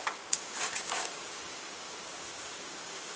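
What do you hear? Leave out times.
Tinder and thin twigs crackling and rustling as a small fire of cardboard, birch bark and dry grass is coaxed alight by hand.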